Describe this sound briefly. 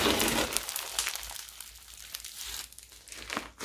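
Floam, slime packed with small foam beads, crackling and crunching as hands squeeze and knead it. A loud bout opens, a quieter stretch follows.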